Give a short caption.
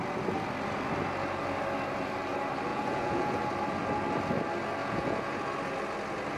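Liebherr A900C wheeled excavator's diesel engine running while the hydraulics work the boom and slew the upper structure.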